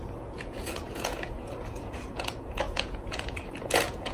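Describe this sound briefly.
Plastic MRE pouches (crackers and nut raisin mix) handled and turned in the hands, giving short crinkles and crackles at irregular moments.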